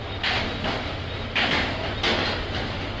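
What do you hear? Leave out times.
A hand rubbing a cat's fur close to the microphone.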